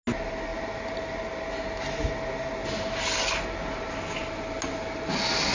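Steady hum with a thin constant tone from a fiber laser marking machine switched on. A steel ruler is handled over the work table, with a brief rustle about two and a half seconds in, a sharp click about four and a half seconds in, and another rustle near the end.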